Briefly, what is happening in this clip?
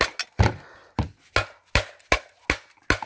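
Hammer blows on the motor unit of a Philips Performer Pro vacuum cleaner, knocking it apart for scrap.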